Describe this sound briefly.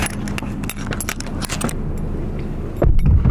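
Light clinking and rustling as someone climbs into a car's back seat.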